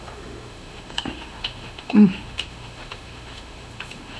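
Close-miked eating of boiled crab legs: scattered small clicks and cracks of shell and mouth sounds as meat is pulled out and chewed, with one brief, louder low hum-like sound from the mouth about two seconds in.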